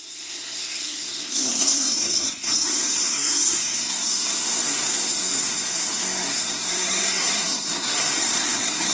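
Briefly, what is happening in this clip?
Corded electric demolition hammer chiselling into a concrete wall.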